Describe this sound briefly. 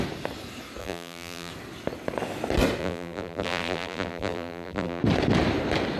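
Fireworks going off all around.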